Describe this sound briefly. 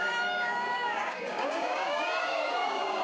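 Several voices shouting and calling out at once on a football pitch, their pitch rising and falling as they overlap.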